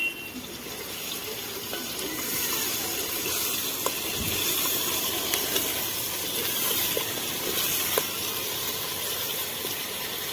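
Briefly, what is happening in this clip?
Turnip slices deep-frying in hot oil in a metal pot: steady sizzling, with a few light knocks of the wooden spoon against the pot as the slices are stirred.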